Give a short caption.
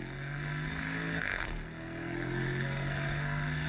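BMW 550i V8 through a Meisterschaft aftermarket exhaust, heard at the tailpipe under hard acceleration.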